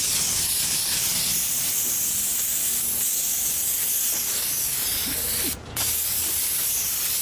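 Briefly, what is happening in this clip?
Aerosol party string spraying from a can in a steady hiss.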